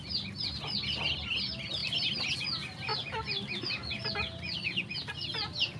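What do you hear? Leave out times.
A crowd of ducklings peeping nonstop, rapid high falling peeps overlapping one another.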